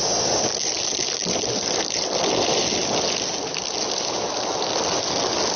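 Numatic Hetty cylinder vacuum cleaner running and sucking up dry mess, the debris crackling and rattling through the nozzle and hose over a steady hiss of airflow. The crackling is densest in the first half, loudest about two seconds in.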